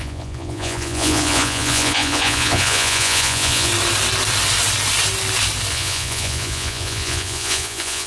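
Saffron milk sizzling as it hits the hot barfi mixture in a nonstick frying pan, then a silicone spatula stirring and scraping through the thickening mixture. A couple of sharp clicks come about one and a half seconds in.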